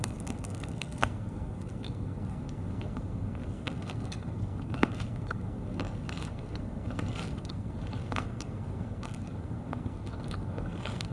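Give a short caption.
Biting into and chewing a Dubai-style chocolate bar with a crispy kunafa filling, making many small irregular crunches throughout.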